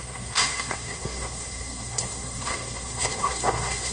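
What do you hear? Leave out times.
Soft patters and light taps of sliced onion dropped by hand into a pot of simmering soup.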